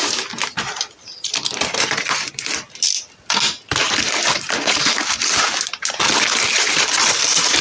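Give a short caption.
A taped cardboard parcel being torn open and its wrapping crinkled by hand.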